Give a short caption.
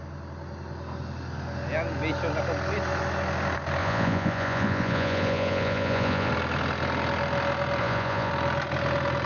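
Diesel engine of a Sumitomo long-arm excavator idling steadily.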